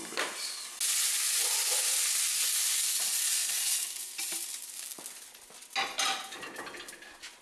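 Chicken and asparagus sizzling in a hot frying pan while they are lifted out into a bowl, the sizzle starting suddenly about a second in and dying away over several seconds. A sharp clank of a metal utensil against the pan comes about six seconds in.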